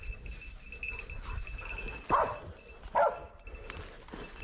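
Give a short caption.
Hunting dogs barking: about ten sharp single barks at irregular intervals, with a few close pairs.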